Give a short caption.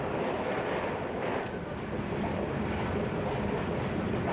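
JNR 113 series electric multiple unit running at speed, heard from inside the carriage: a steady rumble of wheels and bogies on the rails.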